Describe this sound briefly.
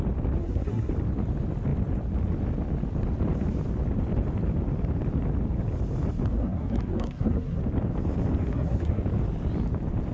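Steady wind noise buffeting the microphone, strongest low down and unbroken throughout.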